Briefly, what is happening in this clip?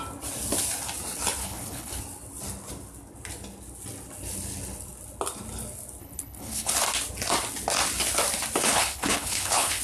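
A plastic scoop scraping and digging potting soil in a plastic bucket and tipping it into a glass bowl over gravel, with rustling and irregular clicks and taps. A quick run of sharp clicks and taps.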